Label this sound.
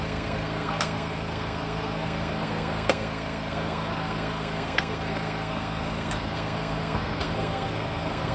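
chess pieces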